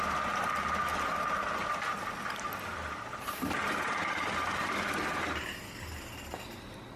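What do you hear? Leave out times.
Homemade velomobile's chain drivetrain turning on the stand: the chain runs steadily over the chainring and front derailleur with a constant whine, broken by sharp clicks and a quick rattle of clicks as the front derailleur is shifted. It runs quietly and smoothly.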